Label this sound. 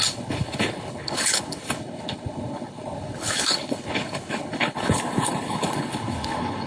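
tape measure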